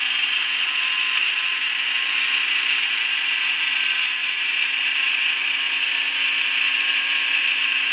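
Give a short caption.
Electric countertop blender running steadily, chopping onion and garlic in its glass jar.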